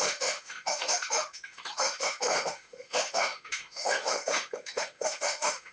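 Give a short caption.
A puppy crunching dry kibble in quick bursts, eating off a tiled floor and from a stainless steel bowl.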